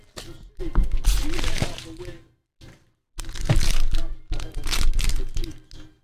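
Tape peeled off a padded bubble mailer and the mailer torn open, in two bursts of tearing and crinkling. About three seconds in, a clear plastic bag crinkles as a card holder is pulled out of it.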